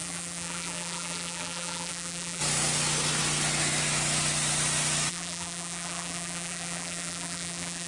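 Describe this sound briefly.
Pressure washer running steadily, with a constant low hum under the hiss of the high-pressure water jet striking the log walls.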